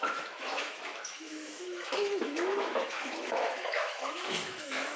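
Kitchen tap running into the sink while dishes are washed, with a sharp knock about three and a half seconds in.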